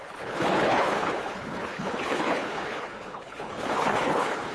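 Ocean surf: waves washing in as an even hiss that fades in and swells twice, about half a second in and again near the end.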